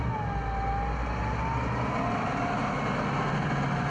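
SDLG wheel loader's diesel engine running steadily, with a thin whine that drifts slowly up and down in pitch over the engine rumble.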